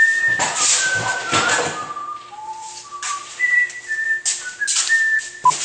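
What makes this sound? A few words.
whistling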